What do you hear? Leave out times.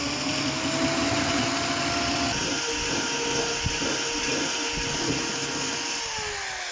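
Cordless drill with a 10 mm twist bit widening a pilot hole through the sheet-metal wall of a Weber chimney starter.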